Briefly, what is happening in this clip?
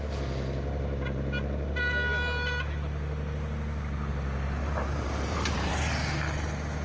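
Heavy diesel engine of a Caterpillar crawler excavator running steadily under load as it works.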